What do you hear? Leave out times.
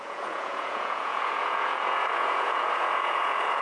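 Car on a city street: road and wind noise while moving.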